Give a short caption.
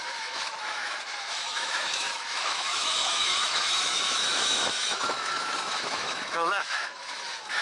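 Sur-Ron Light Bee electric dirt bike riding over a rough, rocky track: the electric motor's steady whine over rattling from the bike.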